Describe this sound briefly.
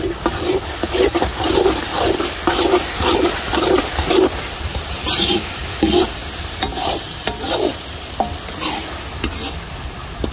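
Country chicken chukka frying in sesame oil in a pan, sizzling steadily, with the freshly added pounded masala.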